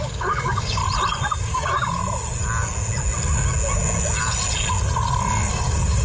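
Lions growling low as the male mounts a lioness, with short chirps of birds above.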